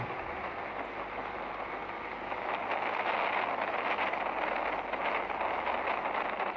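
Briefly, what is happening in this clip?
Rushing water and spray along the hull of a fast passenger boat under way, over a steady low engine hum.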